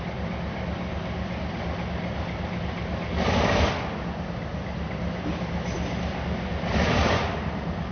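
Alco diesel locomotive's engine running with a steady low rumble as it approaches slowly, exhaust smoking. Two short, loud hisses cut in, about three and a half seconds in and again about three seconds later.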